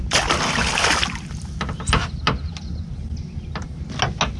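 A short splash as a bass is let back into the lake, then a few sharp clicks and knocks as the fishing rod and reel are picked up and handled.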